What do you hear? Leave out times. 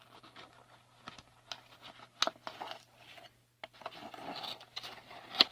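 A small cardboard box being opened and its contents unpacked: sharp clicks and taps of the lid and flaps.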